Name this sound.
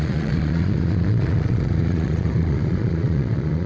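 motorcycle traffic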